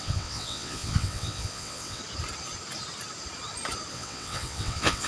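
Several faint short chirps of a bulbul, each dipping slightly in pitch, over a steady insect drone, with a few sharp clicks near the end and brief low rumbles.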